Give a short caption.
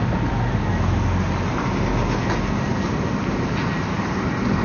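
Street traffic on a wet road.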